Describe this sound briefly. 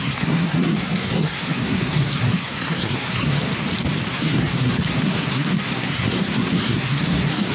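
Wind buffeting the camera microphone on a fast road-bike descent, an uneven rushing rumble with tyre noise on asphalt. Scattered light ticks run through it.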